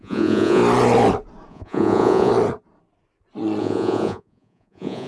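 A large animal calling: five rough, deep roaring calls of about a second each, evenly spaced.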